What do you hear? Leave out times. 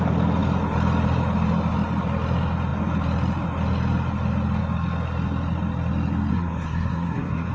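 Sonalika DI-50 RX tractor's diesel engine running under load as it pulls a rotary tiller through the soil, a steady low drone.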